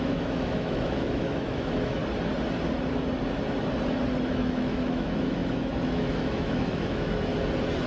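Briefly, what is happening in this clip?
Steady, loud drone of running industrial machinery, with a low hum and a higher tone that fade in and out over a broad rushing noise.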